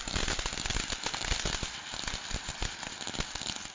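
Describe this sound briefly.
Ground fountain firework spraying sparks with a steady hiss.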